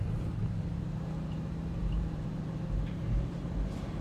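Range Rover Sport's engine running steadily under load as it climbs a sandy hill.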